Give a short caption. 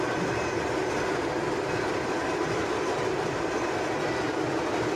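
Loud, steady din of a large festival crowd.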